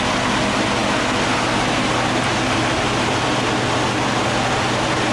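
Steady mechanical drone with a low hum, unchanging throughout, from machinery running in a dyno room.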